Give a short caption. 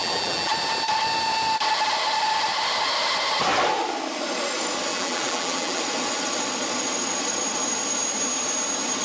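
Hybrid rocket motor, gaseous oxygen burning a Plexiglas fuel grain, firing through an aerospike nozzle.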